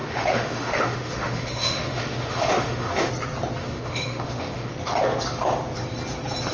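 Dog eating from a ceramic bowl: irregular crunching and clicks of teeth and food against the bowl, some with a brief ring from the bowl.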